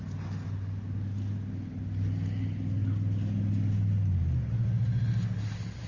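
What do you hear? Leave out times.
A motor vehicle's engine passing by.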